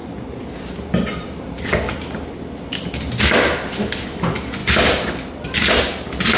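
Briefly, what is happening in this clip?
Chef's knife chopping celery on a bamboo cutting board.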